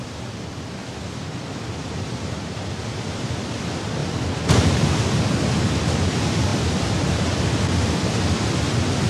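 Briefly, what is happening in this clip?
Whitewater rushing through a narrow rocky gorge.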